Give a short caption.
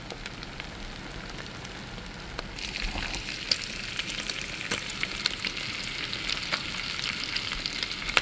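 Food sizzling and crackling in a hot frying pan.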